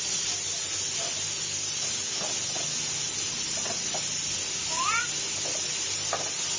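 Steady, loud hiss with a faint low hum beneath it, and a few faint taps and crinkles as children handle foil-wrapped chocolate coins. A short rising child's voice comes about four and a half seconds in.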